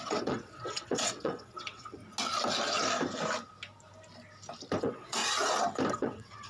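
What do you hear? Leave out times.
Slotted metal spoon stirring rice through boiling water in an aluminium pot: irregular strokes of sloshing liquid and scraping, with sharp clinks of the spoon against the pot.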